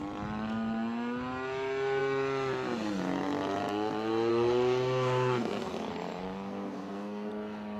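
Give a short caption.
Single-cylinder 30cc two-stroke gasoline engine of an MX2 RC aerobatic airplane in flight, its pitch rising and falling with throttle and manoeuvres.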